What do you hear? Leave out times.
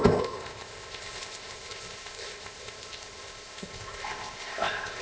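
Churro batter pieces deep-frying in hot oil in a cast-iron skillet: a steady sizzle.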